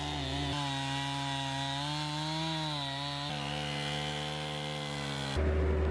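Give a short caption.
Stihl MS271 two-stroke chainsaw running at high speed through a fallen tree trunk, its pitch dipping and rising as the chain takes the load.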